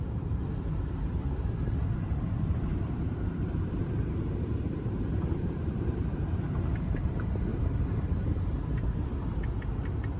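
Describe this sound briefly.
Steady low rumble of tyre and road noise heard inside a car's cabin while driving at highway speed.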